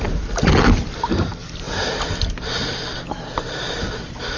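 Water splashing at the surface beside the boat as a hooked musky is led around close in, with one loud splash about a second in, then quieter sloshing.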